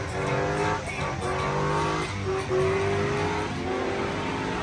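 Chevrolet Silverado pickup doing a burnout: the engine revs hard in repeated rising pulls while the spinning rear tires squeal, the squeal strongest about two and a half seconds in.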